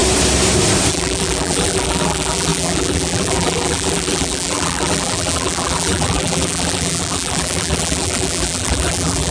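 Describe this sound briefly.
The Ward Kimball steam locomotive running, heard from inside its cab: a loud, steady roar that does not change.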